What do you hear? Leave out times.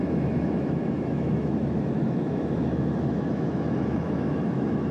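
Steady cabin noise inside an Embraer ERJ 145 regional jet descending on approach: a constant rush of airflow mixed with the hum of its rear-mounted turbofan engines. Faint whining engine tones sit above the rush and shift slightly in pitch.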